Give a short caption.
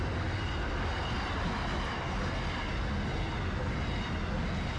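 Container freight train passing close by: the loud, steady running noise of its wagons and wheels on the rails.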